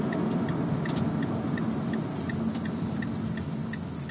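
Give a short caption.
A 2010 Mazda 3's 2.0-litre four-cylinder, breathing through a Simota carbon-fibre short ram intake, heard from inside the cabin.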